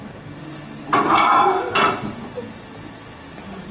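A dish bowl being taken out of a microwave: a short scrape and rattle about a second in, then a single sharp clink.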